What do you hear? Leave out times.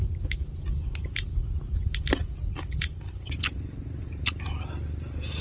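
A person chewing a mouthful of lap thao, the Lao freshwater-algae salad, with irregular wet mouth clicks and smacks. A faint steady high tone runs underneath.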